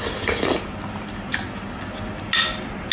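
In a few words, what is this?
spoon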